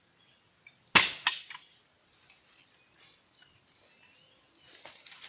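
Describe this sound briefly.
Woodland ambience.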